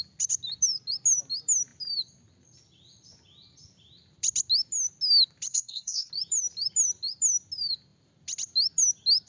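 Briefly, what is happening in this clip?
Ruby-cheeked sunbird (kolibri daun) singing: rapid bursts of high, thin chirps, each note sliding down in pitch.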